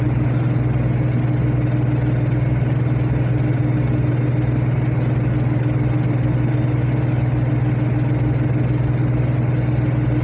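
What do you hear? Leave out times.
A ferry's engine running steadily, heard aboard as a constant low drone with an unchanging deep hum.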